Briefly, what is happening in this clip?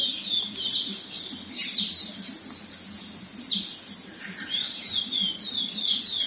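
Recorded birdsong playing from a television: repeated quick runs of high chirps and trills over a steady high-pitched ring.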